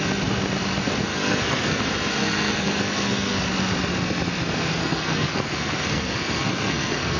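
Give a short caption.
Motorcycle engine heard from the rider's seat over heavy wind rush.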